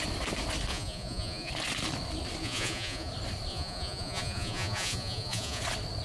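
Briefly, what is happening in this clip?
A knife cutting and hands tearing apart a ripe jackfruit: a string of irregular sharp crackles and snaps as the rind and sticky flesh split. A steady high insect drone runs underneath.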